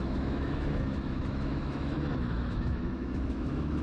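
Mahindra Thar engine revving, its pitch rising and falling, as the 4x4 spins its wheels in deep loose sand: the vehicle is stuck.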